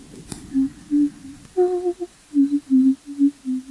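A woman humming a slow tune in short, low, steady notes, one phrase stepping higher in the middle. There is a single sharp click about half a second in.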